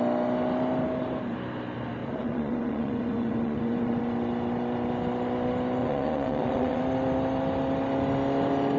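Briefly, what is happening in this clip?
Motorcycle engine running on the road.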